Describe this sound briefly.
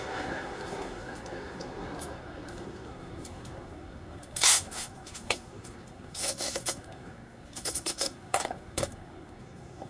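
Scattered metal clicks and clinks as an angle grinder is fitted and adjusted in a homemade steel cut-off stand, with a few louder knocks among them.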